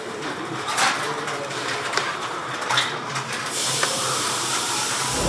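Street ambience in a narrow lane, with a few scattered clicks and rattles as a cycle rickshaw approaches. Near the end a loud, low rumbling noise cuts in abruptly.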